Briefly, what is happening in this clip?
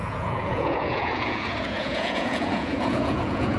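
Engine noise of a display aircraft flying past, a steady noise that holds its level throughout.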